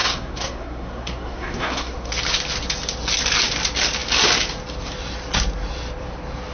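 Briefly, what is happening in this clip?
Trading card box and pack being opened by hand: cardboard handled, the pack wrapper crinkled and torn open, and the stack of cards handled. Scattered clicks and rustles.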